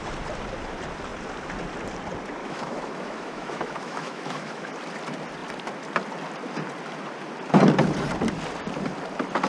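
Fast, shallow river water rushing around a canoe, with a little wind on the microphone. About eight seconds in comes a sudden louder grinding as the hull runs over the cobble bottom, followed by scattered knocks of stones under the hull.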